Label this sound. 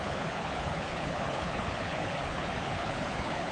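creek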